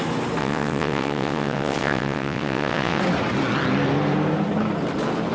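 Loud rally car engines revving hard, the pitch rising and falling as the cars accelerate and pass.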